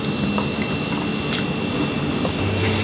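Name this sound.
room tone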